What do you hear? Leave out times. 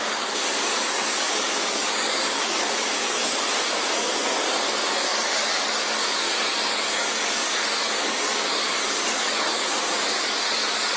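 Pressure-washer jet blasting water onto a radiator's fins: a loud, steady hiss of spray over a constant hum from the machine. The hiss shifts in tone as the jet is moved across the core.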